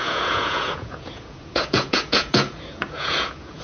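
Breath blown onto a small shotgun microphone as a mic check: a rushing puff of air in the first second and another about three seconds in, with a quick run of several short pops in between.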